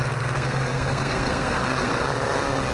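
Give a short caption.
Yuneec Q500 Typhoon quadcopter's electric motors and propellers whirring steadily, heard from its own onboard camera. The rotor pitch wavers up and down as the drone manoeuvres and descends toward the ground.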